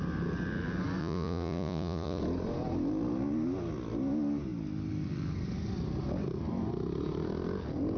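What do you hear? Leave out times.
A 2012 Kawasaki KX250F's single-cylinder four-stroke engine, heard close up from the bike itself, revving hard and backing off over and over as it is ridden through the gears on a motocross track.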